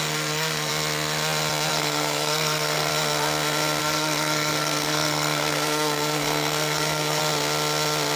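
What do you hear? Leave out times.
RC model delta jet's small glow/gas engine running on the ground at a steady high speed.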